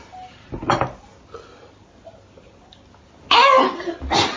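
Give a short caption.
A young man coughing from the chilli burn of spicy noodles.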